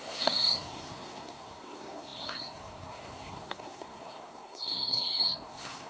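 A bird chirps in short, high notes four times, the last a quick double note. Near the end comes irregular splashing in the stream as a trout hits the cricket fly on the surface.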